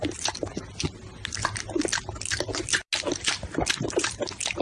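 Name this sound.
otter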